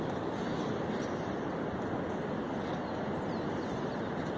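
Steady rush of ocean surf breaking on a sandy beach, mixed with wind on the microphone.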